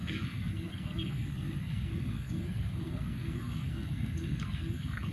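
Steady low rumble of wind buffeting the microphone in open country, with a faint regular pulse about twice a second and a few faint bird chirps.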